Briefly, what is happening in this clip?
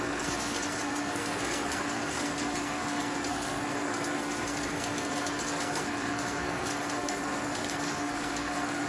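MIG welding arc crackling steadily as the wire feeds into the weld, over a constant machine hum.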